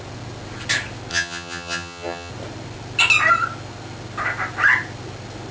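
Cockatiel chirping and calling: a few short chirps, then a louder call about three seconds in that falls in pitch, and a few more calls near the end.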